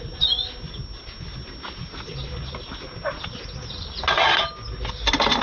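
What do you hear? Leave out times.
Workshop clatter from a trolley jack being set under a motorcycle and pumped to lift its front wheel off the ground: a run of metallic clicks and knocks.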